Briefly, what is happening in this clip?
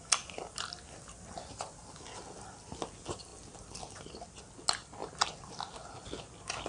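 Crispy fried chicken being bitten and chewed.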